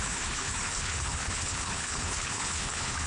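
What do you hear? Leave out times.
Heavy rain falling on the open sea: a steady dense hiss of drops hitting the water, with a low rumble underneath.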